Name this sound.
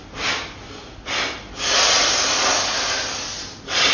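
breathing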